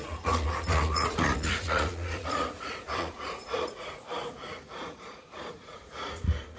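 A man panting hard close to the microphone, quick rhythmic breaths about four a second, with one thump about six and a half seconds in.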